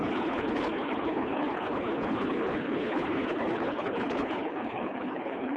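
A small boat's motor running as its hull breaks and grinds through thin ice, a steady dense noise without a clear pitch.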